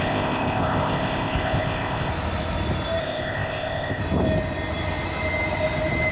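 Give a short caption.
Norfolk Southern freight train rolling past close by: a steady low rumble of freight cars on the rails.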